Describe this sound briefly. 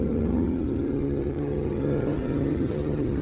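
Yamaha YZF-R3's 321 cc parallel-twin engine through a Two Brothers full-system exhaust, heard on board while riding hard.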